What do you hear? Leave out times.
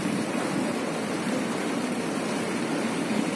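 Steady low drone of a houseboat under way: its engine running evenly, with water rushing along the hull.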